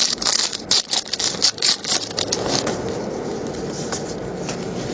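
Crinkling rustle of a foil trading-card pack and the cards being handled: a quick, irregular run of crackly rustles for about two and a half seconds, then only a quieter steady background noise.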